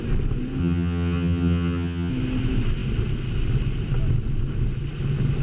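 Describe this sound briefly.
Onboard sound of an ATV's engine running steadily as it rides along a sandy trail, a continuous low drone with no pauses.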